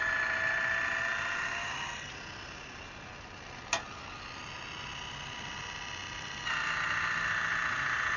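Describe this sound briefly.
Automatic bandsaw blade sharpener running.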